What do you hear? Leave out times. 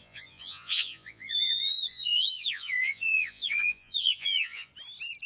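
Oriental magpie-robin (kacer) singing loudly.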